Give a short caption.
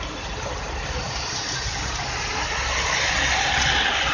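Road vehicle noise.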